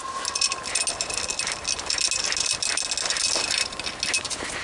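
Many quick, light metallic clicks and rattles from small hardware being handled and tightened as a torque arm and its hose clamps are fitted against the bicycle fork at the hub motor's axle, played fast-forward.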